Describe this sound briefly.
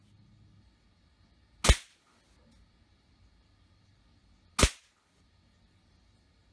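Daisy Winchester M14 CO2-powered rifle firing pellets.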